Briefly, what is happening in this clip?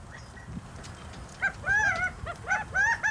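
A flock of California and Gambel's quail calling.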